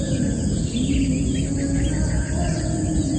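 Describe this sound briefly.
Wild birds chirping and calling over a steady high drone of insects.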